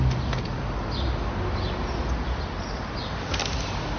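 Outdoor ambience: a steady low rumble with a few faint, short bird chirps and an occasional click.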